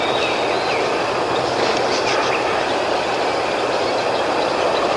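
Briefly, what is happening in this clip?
Steady rushing wind, with a high steady insect drone and a few short bird chirps scattered through it.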